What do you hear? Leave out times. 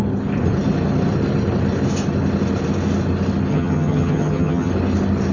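MAZ 103 city bus heard from inside, its diesel engine running steadily.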